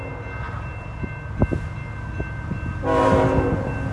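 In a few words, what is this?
freight train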